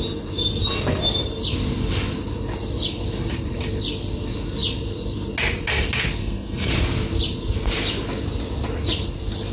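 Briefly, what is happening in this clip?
Small birds chirping and twittering in short, high calls, over a low background hush.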